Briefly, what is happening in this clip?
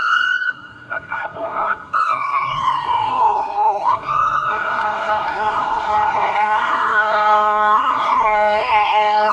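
An FDNY emergency vehicle's siren and air horn.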